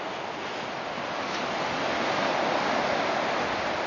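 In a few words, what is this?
ocean surf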